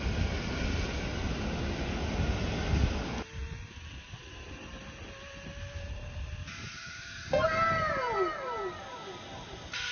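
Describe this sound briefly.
Zipline trolley running along a steel cable, with wind rushing over the microphone and a faint whine that rises slowly in pitch as the rider picks up speed. The noise drops and jumps abruptly at a few points.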